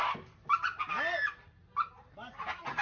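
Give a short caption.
Pit bull yelping and crying in about four loud bursts, pitch rising and falling within each cry, as it struggles against being held down for ear cleaning at the vet.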